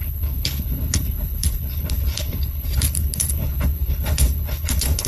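A rub-on transfer sheet being handled and lifted off an acetate slide to check the transfer: light, irregular clicks and crackles of plastic and paper, a few to several a second.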